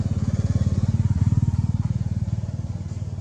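Small motorcycle engine passing, its rapid even firing growing louder to about halfway and then fading.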